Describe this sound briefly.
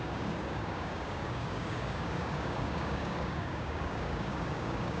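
Steady rumble of city road traffic, with no distinct events standing out.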